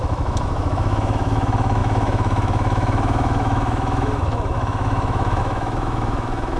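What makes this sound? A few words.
motorcycle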